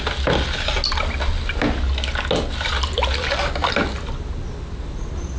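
A metal spoon stirring powder into water in a plastic tub: liquid swishing, with several sharp clinks as the spoon knocks against the tub.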